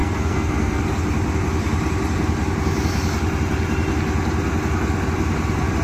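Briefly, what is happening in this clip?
Diesel-electric engine of a Pakistan Railways AGE-30 locomotive running steadily with a low, even drone.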